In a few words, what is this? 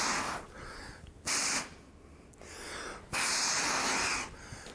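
breathing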